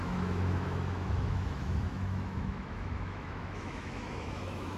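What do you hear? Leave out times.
Road traffic going past on a town street.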